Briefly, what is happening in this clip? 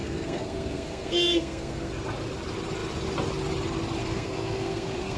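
Heavy diesel truck engine running steadily while a concrete mixer truck discharges concrete into a pump hopper.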